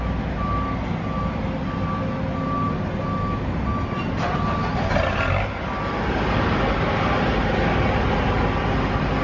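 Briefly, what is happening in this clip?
A vehicle's backup alarm beeping on one pitch at an even pace, over a steady rumble of engines and traffic.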